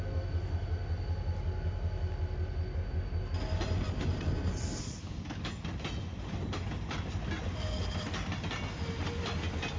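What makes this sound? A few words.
diesel locomotive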